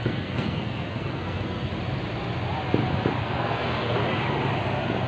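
Roadside background of a steady vehicle engine hum, with two short taps close together about three seconds in.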